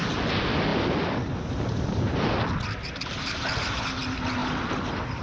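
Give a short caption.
Electric go-kart at speed.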